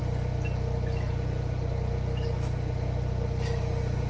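Backup generator engine running steadily, a low even hum that holds constant throughout, with a few faint ticks over it.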